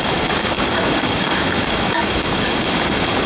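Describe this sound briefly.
Small wood fire in a metal box stove crackling faintly, a few sharp pops and clicks.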